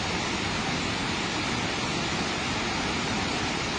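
Water released through a dam's spillway shutters, each raised about two inches, rushing down the concrete spillway in a steady, unbroken rush.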